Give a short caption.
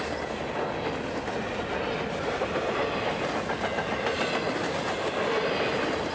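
Double-stack intermodal well cars of a CN freight train rolling past: a loud, steady noise of steel wheels on rail that does not let up.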